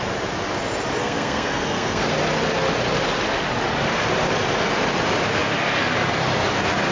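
Street traffic noise, swelling as a vehicle passes about five and a half seconds in, then cutting off suddenly near the end.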